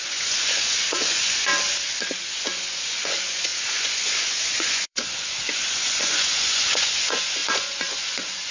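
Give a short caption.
Chopped chicken sizzling as it is stir-fried in a large metal wok, with a wooden spatula scraping and clicking against the pan many times.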